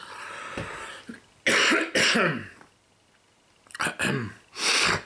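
A man coughing and clearing his throat in a few short, harsh bursts, the loudest about two seconds in and again near the end.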